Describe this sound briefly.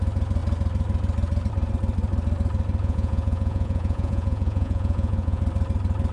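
Gator Tail surface-drive mud motor pushing a jon boat, running steadily at cruising speed.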